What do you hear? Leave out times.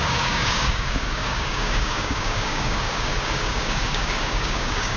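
Wind blowing through leafy trees: a steady rushing of wind and leaves.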